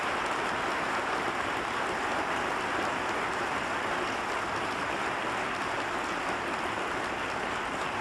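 A large crowd applauding: dense, even clapping that holds steady without a break.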